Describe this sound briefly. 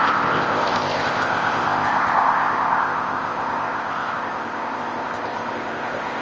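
Road traffic.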